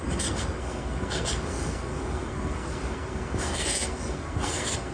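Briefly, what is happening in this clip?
Felt tip of a Sharpie marker scratching across lined notebook paper in quick short strokes, in bursts with pauses between them.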